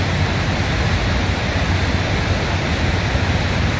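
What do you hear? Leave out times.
Steady rushing of a fast-flowing river, an even noise with a low rumble underneath.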